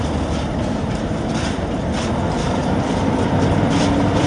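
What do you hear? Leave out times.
Bizon Z050 combine harvester at work, its SW400 diesel engine and threshing machinery running under load.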